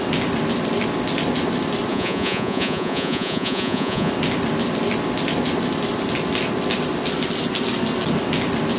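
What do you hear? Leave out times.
Steady heavy rain on wet pavement: a dense even hiss full of sharp drop ticks, with water pouring off a roof edge in a steady stream.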